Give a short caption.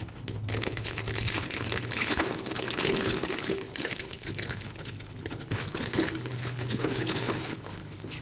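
Plastic packaging bags crinkling and rustling as hands unwrap and crumple them, in irregular crackling bursts that come and go.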